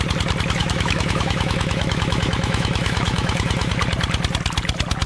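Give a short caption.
Small motor of a miniature DIY water pump running steadily, with a fast, even buzz and a low hum while it pumps water.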